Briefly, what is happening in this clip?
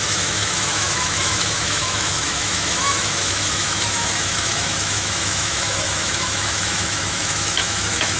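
Steady hiss of a lit gas stove burner.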